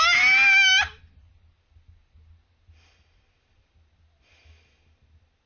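A high-pitched voice holding one drawn-out, wordless cry that rises in pitch and cuts off suddenly about half a second in.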